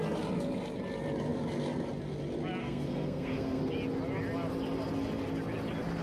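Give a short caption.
Offshore superboat race engines droning across the water at speed, mixed with a low-flying helicopter; the drone's pitch slowly rises and falls as the craft pass.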